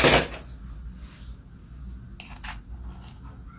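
Ice cream scoop scraping and digging into frozen ice cream: one loud crunchy scrape at the start, then a few short, quieter scrapes about two seconds in and again near the end.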